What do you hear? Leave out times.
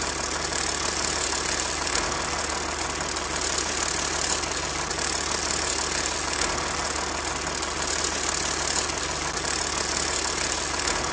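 Small electric motor of a homemade toy tractor running steadily, driving a belt to a miniature flour mill that grinds wheat into flour, a continuous whirring rattle.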